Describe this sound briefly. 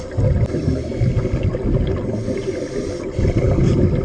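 Muffled underwater noise through a submerged camera.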